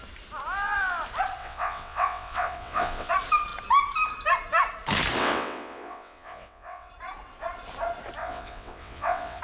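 Boar-hunting dogs barking and yelping in quick, high-pitched bursts. A single loud gunshot cracks about five seconds in and echoes briefly, and the dogs bark again a couple of seconds later.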